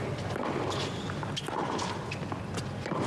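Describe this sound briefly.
Tennis rally on a hard court.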